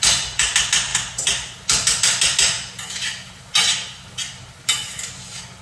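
A cooking utensil chopping and breaking up meat in a frying pan, knocking sharply against the pan in quick runs of taps that thin out to single knocks in the second half.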